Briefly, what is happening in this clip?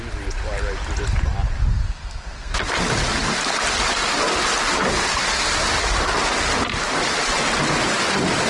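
Scattered knocks and rustles over quiet outdoor ambience.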